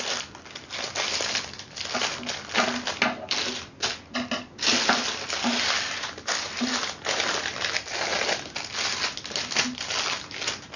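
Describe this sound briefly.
Clear plastic zip-lock bags of diamond painting drills crinkling as they are picked up, shuffled and laid down by hand, in close rustles with short pauses between.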